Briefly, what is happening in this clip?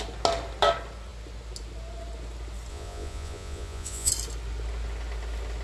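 Metal spatula scraping and stirring blended chili spice paste as it sautés in a wok, with a light sizzle of the paste frying.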